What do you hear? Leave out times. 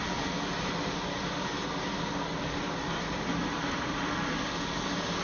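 An engine running steadily close by: a continuous, even drone with a low hum that does not change.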